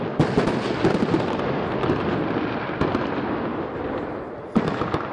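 Fireworks display: aerial shells bursting in a dense stream of crackling and bangs, with sharp loud reports about half a second in, around three seconds in and shortly before the end.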